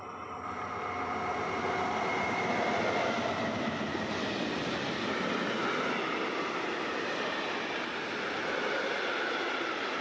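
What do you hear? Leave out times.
A freight train of covered hopper wagons rolls past at speed behind an Alstom BB 36000 electric locomotive.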